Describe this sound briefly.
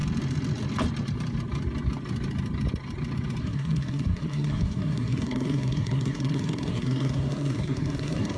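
Small outboard motor on an inflatable boat running at low throttle.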